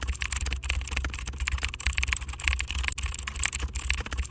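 Fast, continuous computer keyboard typing, many keystrokes a second, laid over a low hum.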